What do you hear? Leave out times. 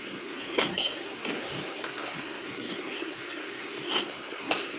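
Ice cubes dropped into drinking glasses of mango pulp, making a scattering of short, sharp clinks against the glass at irregular intervals.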